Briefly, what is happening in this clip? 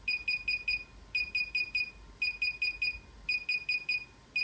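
DJI Inspire 1 remote controller beeping while its firmware installs.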